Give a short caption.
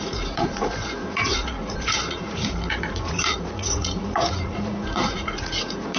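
Spatula stirring makhana (fox nuts) roasting in a pan.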